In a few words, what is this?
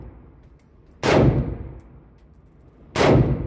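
rifle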